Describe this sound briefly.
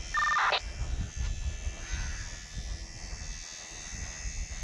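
Wind buffeting the microphone in gusts, over the faint, high, steady whine of a radio-controlled model Cessna's motor flying overhead. A few short knocks break through.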